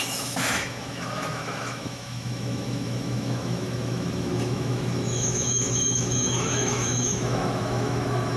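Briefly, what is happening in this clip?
1998 Haas VF-2 CNC vertical mill cycling through a tool change and axis moves, over a steady low machine hum.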